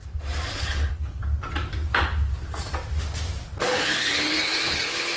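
A few clicks and knocks over a low hum, the sharpest about one and a half seconds in. About three and a half seconds in, a table saw's electric motor switches on, its whine rising quickly to full speed and then running steadily.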